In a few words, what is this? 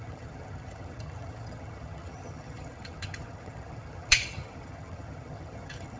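room tone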